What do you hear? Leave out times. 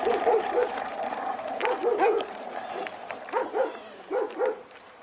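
A dog barking in runs of several quick barks, again and again with pauses between.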